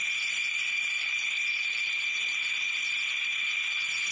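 Dassault Rafale fighter jet's engines whining while it taxis on a runway: a loud, steady, high-pitched whine with a hiss.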